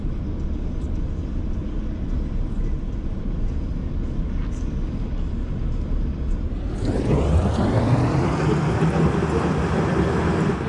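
Road and engine noise of a moving car heard from inside the cabin, a steady low rumble. About six and a half seconds in, a louder rushing sound with a low engine hum swells in and holds.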